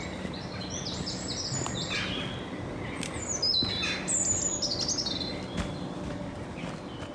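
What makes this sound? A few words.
bird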